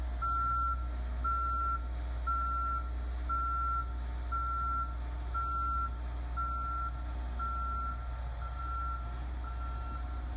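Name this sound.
motion alarm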